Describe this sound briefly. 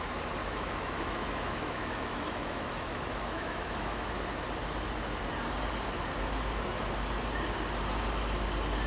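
TransPennine Express Class 185 diesel multiple unit approaching and passing close by, its Cummins diesel engines running with a steady drone.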